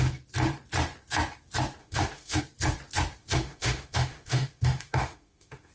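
Kitchen knife chopping green onion on a wooden cutting board: steady, evenly spaced knocks of the blade on the board, about three a second, stopping about five seconds in.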